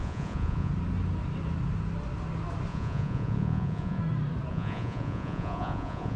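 Steady road-traffic rumble from a city street, with faint background chatter.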